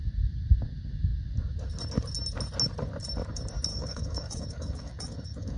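Husky sniffing and snuffling with its nose pushed into a hole in gravelly ground. From about one and a half seconds in, for a few seconds, its harness jingles with sharp metallic clinks as it roots about.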